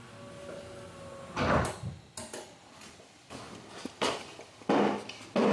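Footsteps, about one every two-thirds of a second, loudest near the end.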